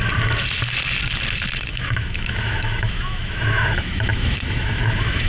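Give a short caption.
A Robalo motorboat running hard through rough chop.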